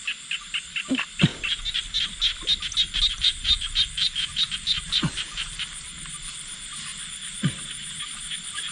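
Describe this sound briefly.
Frogs calling.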